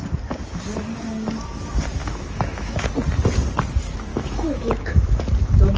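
Footsteps clicking irregularly on stone paving, with faint voices of passers-by.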